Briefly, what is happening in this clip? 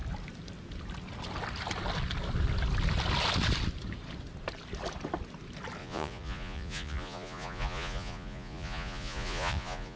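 Hands splashing and sloshing through shallow muddy water.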